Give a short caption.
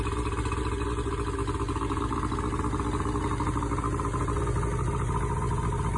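Evinrude 60 hp two-stroke outboard engine running steadily with its cowling off, cooled by a garden hose.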